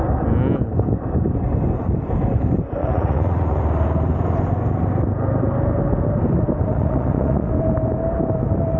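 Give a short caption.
Yamaha R15M's 155 cc single-cylinder engine running steadily as the motorcycle is ridden, under a steady rushing noise.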